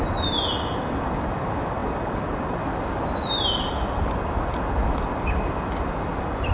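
A bird calls twice, each a short falling note about three seconds apart, over a steady low background rush.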